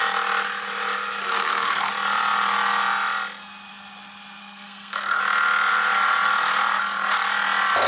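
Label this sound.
metal lathe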